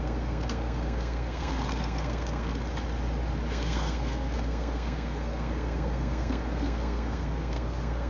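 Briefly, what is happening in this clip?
Sponges soaked in thick blue cleaning-powder paste being squeezed and kneaded by gloved hands, giving a handful of wet squelches spread through the time over a steady low background hum.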